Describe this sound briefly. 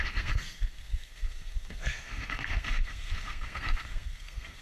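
A mountain bike being ridden over a rough dirt trail: steady tyre noise, with frequent irregular knocks and rattles as the bike goes over bumps.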